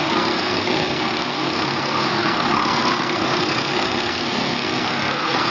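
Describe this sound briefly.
Several racing kart engines running at speed as the karts lap the circuit, a continuous drone.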